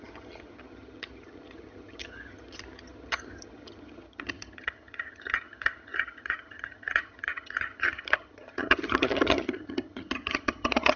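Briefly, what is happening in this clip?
Twix Cookie Dough bars being chewed.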